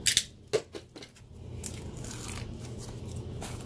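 Plastic shrink-wrap on a steelbook case being picked at and torn open by hand: a few short sharp crackles in the first second or so, then quieter handling.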